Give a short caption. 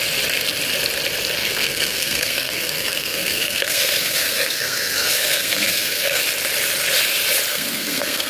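Trout chunks frying in butter in a stainless camp pot: a steady sizzle, with a few faint clicks as the pieces are moved in the pan.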